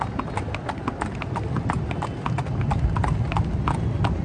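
A carriage horse's hooves clip-clopping as it pulls a horse-drawn calèche, about five hoof strikes a second in an uneven beat, over a steady low rumble.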